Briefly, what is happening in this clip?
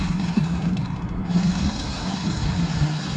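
An engine running steadily at a low pitch.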